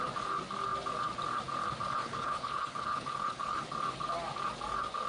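A frog croaking in a fast, even series of short pulses, about four a second, keeping the same pitch without a break.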